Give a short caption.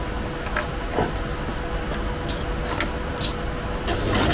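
Domestic sewing machine stitching through layered fabric in several short runs, stopping and starting, with small clicks in the pauses between runs.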